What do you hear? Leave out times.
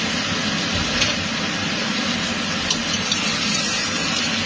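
Chopped onion, garlic and red bell pepper sizzling in oil in a stainless steel pot, steady frying throughout. A metal spoon stirs and scrapes against the pot.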